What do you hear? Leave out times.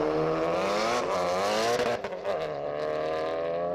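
Stage-3 turbocharged VW Jetta TSI accelerating hard from a standing start in a drag race. Its engine note climbs in pitch and snaps back down at each of about four quick upshifts.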